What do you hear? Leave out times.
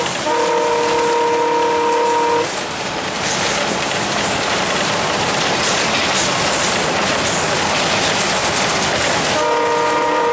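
Alco WDM3A diesel locomotive running at speed, heard from inside its cab, with steady engine and rail noise.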